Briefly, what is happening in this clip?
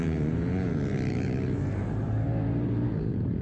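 Honda CRF110F pit bike's single-cylinder four-stroke engine under racing load, revving up and dropping back again and again.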